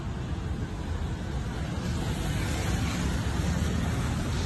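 Steady outdoor rumble of road traffic, with wind buffeting the phone's microphone.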